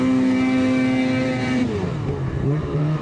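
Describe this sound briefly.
Two-stroke snowmobile engine under way, its pitch rising and falling with the throttle.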